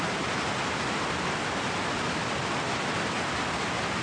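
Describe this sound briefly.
Water pouring through a river dam, a loud, steady rush that does not change.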